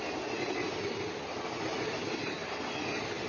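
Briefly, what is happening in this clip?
Indian Railways passenger train running past close by, its coaches' wheels running on the rails.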